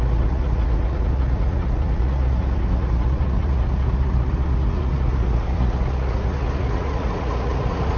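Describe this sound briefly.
Caterpillar 3306 inline-six diesel idling steadily.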